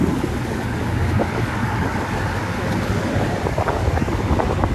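Wind buffeting the microphone, over a low steady hum.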